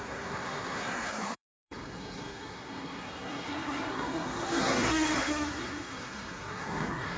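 Highway traffic noise, with a vehicle passing close by about four to five seconds in, its engine swelling and then fading. The sound cuts out briefly about a second in.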